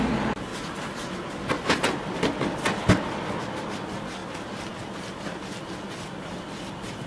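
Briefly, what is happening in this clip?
Hands rolling a soft dough log on a wooden board: a soft rubbing hiss that swells and cuts off suddenly.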